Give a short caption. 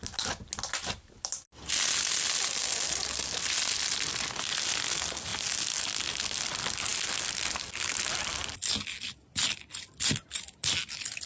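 Slime and foam-bead slime squeezed and pressed by hand: scattered crackling clicks and pops that grow denser.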